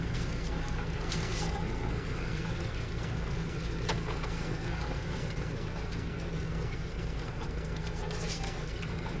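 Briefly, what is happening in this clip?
A car's steady low road rumble of engine and tyres on a dirt road, heard from inside the cabin, with a few faint ticks.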